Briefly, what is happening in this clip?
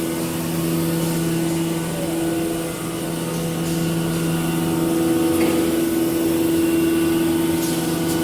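Facial tissue folding machine and its production line running: a loud, steady mechanical hum with occasional sharp clicks and knocks.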